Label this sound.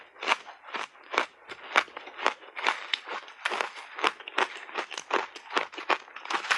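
ice chewing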